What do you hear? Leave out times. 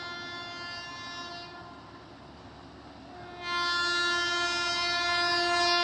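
An Indian Railways locomotive horn sounds three long blasts, each a chord of several tones, growing louder as the train approaches.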